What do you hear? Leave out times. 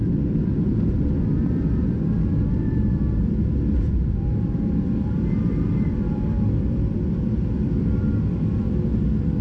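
Boeing 737-700's CFM56-7B turbofan engines at takeoff thrust, heard from the cabin over the wing: a loud, steady roar with runway rumble through the takeoff roll into liftoff.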